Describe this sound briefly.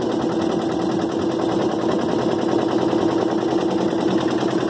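Boat engine running steadily, a constant hum with a fast, even rattle of firing pulses.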